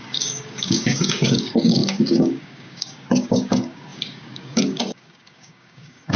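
Rustling and scraping handling noise from a small clip-on microphone hanging on the car key, then a few sharp clicks as the Volkswagen Lamando L's rear VW badge boot release is pressed. Near the end there is one sharp clunk as the front door handle is pulled and the latch lets go.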